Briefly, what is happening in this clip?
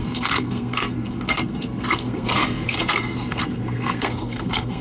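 A man chewing a crunchy nacho chip.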